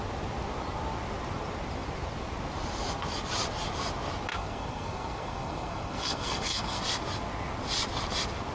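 Handling noise: a few short bursts of rubbing and scraping as the carbon fishing pole is moved through the angler's hands against his clothing, with one sharp click just before the middle, over a faint steady hiss.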